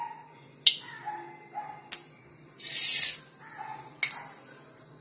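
Mustard seeds dropped into hot oil in a steel kadai: a brief hissing sizzle about two and a half seconds in, with a few sharp clicks before and after it.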